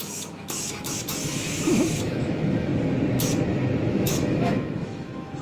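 Clothes iron pressed and slid over a piece of fabric on a table: a rough, hissing rub lasting about four seconds, with a few knocks as the iron is set down and handled.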